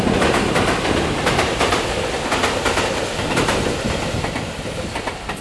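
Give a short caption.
Tobu 6050 series electric train passing over a river bridge, its wheels clicking over the rail joints.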